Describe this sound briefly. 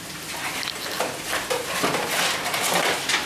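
Scattered rustling and soft knocks.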